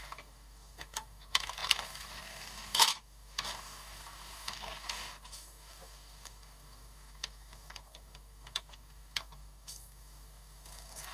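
Sony CD player's KSS-240 mechanism loading a disc: a cluster of clicks and knocks as the disc is seated and clamped, the loudest about two and a half seconds in. Then scattered single ticks and a faint whir as the disc spins up and the laser seeks before play.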